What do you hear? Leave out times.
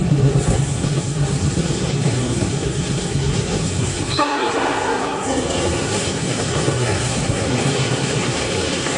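Diesel locomotive hauling passenger coaches approaching.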